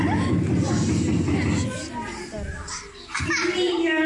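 Young children's voices and chatter over a low rumble of movement that dies down about halfway through. A child's voice rises clearly near the end.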